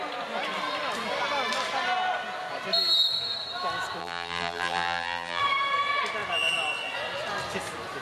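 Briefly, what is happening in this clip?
Indoor volleyball rally: a volleyball being struck and hitting the court again and again, with players and spectators shouting and short high squeaks scattered through, echoing in a large sports hall.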